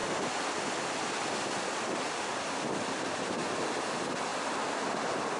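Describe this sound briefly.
Rough surf breaking and washing over a rocky shore: a steady rush of churning white water, with wind on the microphone.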